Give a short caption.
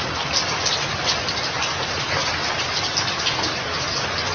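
Steady rain falling onto puddles on a bridge deck, a constant hiss with many distinct close drop splashes ticking through it.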